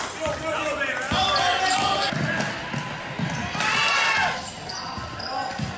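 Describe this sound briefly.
Basketball dribbling and bouncing on a hardwood gym floor, mixed with players' and spectators' voices in a large echoing gym.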